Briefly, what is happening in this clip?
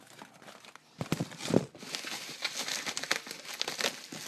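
Packaging being handled and crinkled while 3D printer parts are unwrapped, in irregular rustling bursts with sharp clicks now and then.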